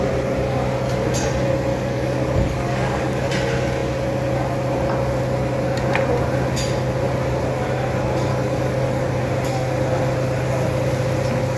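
Steady hum of an electric fan, a low drone with a higher steady tone above it, and a few faint clicks.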